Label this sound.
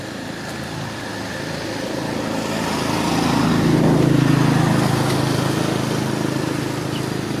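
vehicle engine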